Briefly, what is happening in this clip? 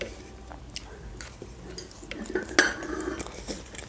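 Close-miked eating: kiwi being chewed, with scattered sharp clicks and a few louder clinks of tableware.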